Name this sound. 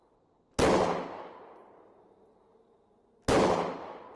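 pistol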